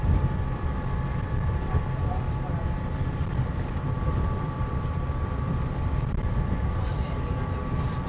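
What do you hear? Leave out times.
Walt Disney World Mark VI monorail train travelling at a steady pace: a low rumble with a few steady whining tones above it.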